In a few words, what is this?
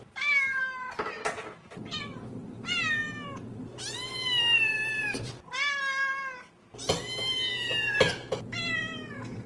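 cat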